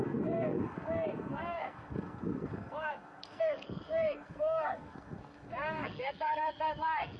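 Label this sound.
voice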